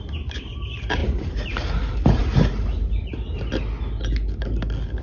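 Small nails being pushed by hand with needle-nose pliers into the soft wood of a Langstroth beehive frame: faint clicks and squeaks, a few sharper clicks around the middle.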